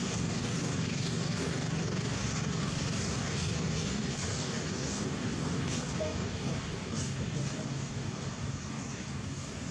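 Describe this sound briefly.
Steady outdoor background noise of motor traffic.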